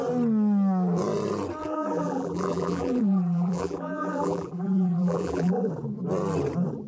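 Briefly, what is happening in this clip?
A lion roaring in a bout: several long, deep roars.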